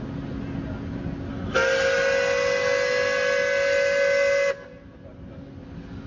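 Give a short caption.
A lake steamship's steam whistle blowing three long blasts, each a steady pitched tone. The third blast cuts off short.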